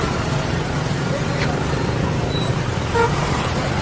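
Steady road-traffic noise heard from a moving two-wheeler or vehicle: a low, even engine hum under a wash of road noise.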